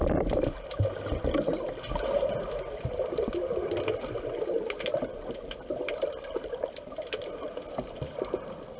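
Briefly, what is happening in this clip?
Underwater sound from an action camera in its waterproof housing: muffled water rushing and bubbling around the case.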